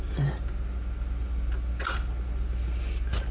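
Clicks from the plastic and metal parts of a copier's bypass tray roller assembly being handled: one sharp click about one and a half seconds in and a few lighter ones near the end, over a steady low hum.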